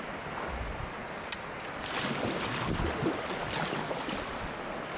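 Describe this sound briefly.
Paddle strokes splashing and river water rushing around a whitewater kayak's hull as it is paddled through moving current, with irregular splashes and wind buffeting the microphone.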